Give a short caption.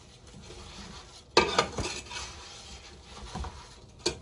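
A spoon stirring sliced apples coated in butter and brown sugar in a pot, with irregular knocks and scrapes of the spoon against the pot's sides.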